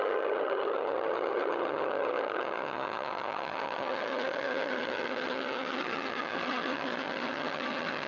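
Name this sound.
steam locomotive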